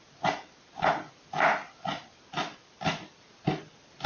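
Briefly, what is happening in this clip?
Kitchen knife chopping shredded cabbage on a wooden cutting board, mincing it fine.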